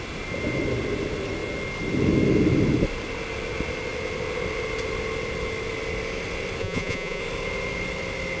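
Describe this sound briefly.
Steady motor whine and hum heard underwater: thin tones come and go over a hiss.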